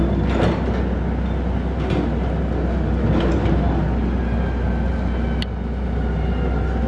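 Komatsu PC78US compact excavator's diesel engine running steadily under hydraulic load as its bucket digs through broken concrete and soil, with several knocks and scrapes of rubble and one sharp click about five seconds in.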